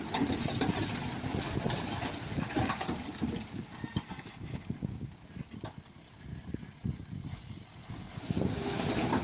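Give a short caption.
Heavy earthmoving machinery's diesel engine running at work.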